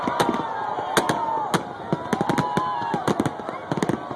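Fireworks display: shells bursting in quick succession, many sharp bangs and crackles a few times a second, over wavering, gliding tones.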